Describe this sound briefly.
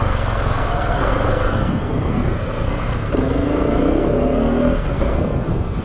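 KTM 690 Enduro R's single-cylinder engine being ridden on the road, its note rising and falling with the throttle and gear changes, with wind rushing over the microphone.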